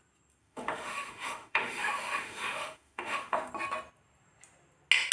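A wooden spatula scraping around a non-stick frying pan, spreading melting ghee, in three stretches of strokes. A sharper, louder scrape or knock comes near the end.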